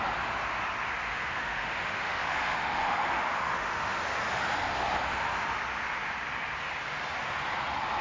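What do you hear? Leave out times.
Road traffic passing on a highway.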